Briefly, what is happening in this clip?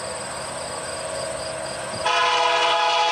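Diesel freight locomotive's multi-chime air horn sounding the grade-crossing signal: long, long, short, long, with the locomotive running quietly between blasts.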